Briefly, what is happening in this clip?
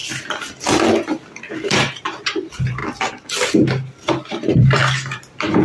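Cardboard and plastic packaging of a boxed doll being pulled and torn open by hand: irregular rustling, crinkling and tearing.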